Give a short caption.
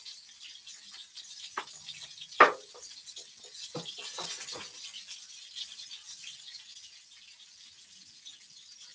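Scattered knocks and clinks of a stainless steel mixing bowl and utensils being handled on a kitchen counter.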